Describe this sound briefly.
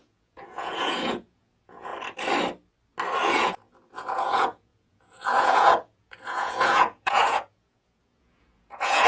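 Flat hand file rasping across a cast metal tape-dispenser lever in separate strokes, about a dozen.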